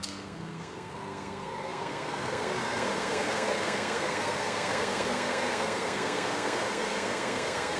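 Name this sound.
construction site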